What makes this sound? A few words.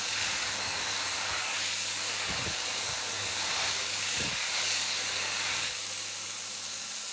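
hand dryer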